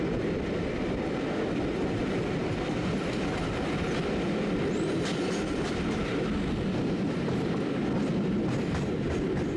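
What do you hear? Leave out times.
Passenger coaches of a steam-hauled train running at speed, heard from a carriage window. A steady rolling rumble carries light clicks of the wheels over rail joints.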